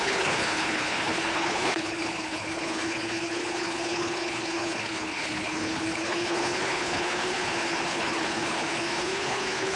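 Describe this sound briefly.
Hubsan H501SS quadcopter's brushless motors and propellers running in flight on a 3S 11.1 V battery, heard on board as a steady whine whose pitch wanders with throttle.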